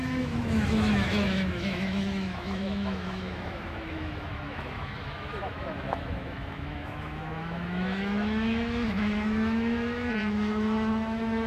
Donington Park Circuit, Derby, United Kingdom - British Motorcycle Grand Prix 2004 ... 125 ...
British Motorcycle Grand Prix 2004 ... 125 free practice ... one point stereo mic to mini-disk ...
24 July, 09:00